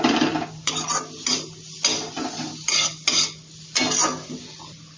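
Metal ladle scraping and stirring frying onion, tomato and spices around a metal kadhai: about ten quick, irregular scrapes over a light sizzle, thinning out in the last second.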